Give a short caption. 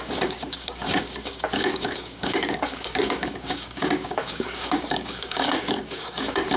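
Threaded insert nut being screwed into plywood with an Allen key turned by a drill, its threads cutting into the wood with a dense, irregular crackle of clicks and creaks.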